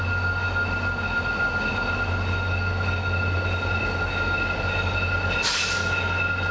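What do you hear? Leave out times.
VIA Rail passenger train led by an EMD F40PH-2 diesel locomotive approaching and passing, the engine's steady low hum growing louder as it nears.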